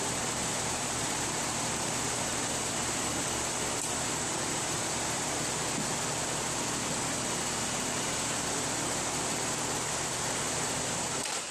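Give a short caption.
A steady ventilation-like hum runs throughout.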